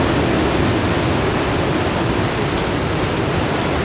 Troon, Camborne, Cornwall, UK - Wind Through The Trees
Been walking through these woods a lot recently listening to the wind blowing through the trees, so I thought I would head down there on a dryish day and record an atmosphere. I used a pair of DPA4060 microphones, Sound Devices Mixpre-D and a Tascam DR-100 to capture the recording. I've done a little bit of post-processing, only slight EQ adjustments to remove some low frequency rumble that was in the recording.
23 December 2015